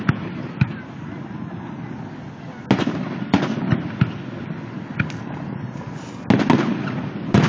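Aerial firework shells bursting: a string of sharp bangs at irregular intervals, some faint and some loud, with the loudest coming about two and a half seconds in and again near the end.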